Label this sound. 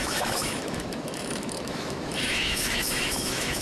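fishing reel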